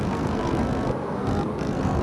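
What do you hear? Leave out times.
Steady engine and road noise heard inside a coach cruising along a highway.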